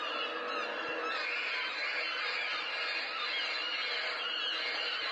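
Many gulls calling at once, a dense chorus of overlapping squealing cries that grows fuller and brighter about a second in.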